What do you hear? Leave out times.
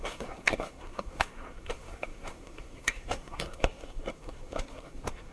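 Close-miked eating of whole raw marinated shrimp: shells crunching and cracking in many small bites, with chewing.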